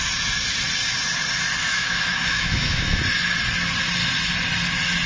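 Bombardier Global Express business jet taxiing, its two rear-mounted Rolls-Royce BR710 turbofans running at taxi power: a steady rush of jet noise with a high, steady whistling whine over a low hum.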